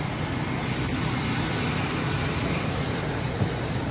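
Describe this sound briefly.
Steady low drone and hiss of jet aircraft noise on the airport ramp.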